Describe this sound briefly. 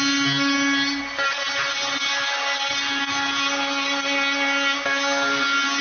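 Makita cordless compact router running at a steady high whine as its round-over bit cuts along the edge of a wooden 4x4.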